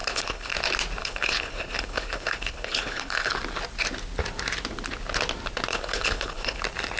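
Shiny plastic rocket streamer crinkling as it is rolled up tightly between the fingers: a fairly quiet, irregular run of small crackles.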